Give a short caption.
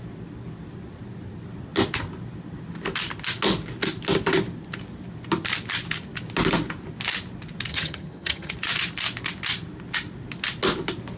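A 3x3 Rubik's-type speedcube being turned one-handed.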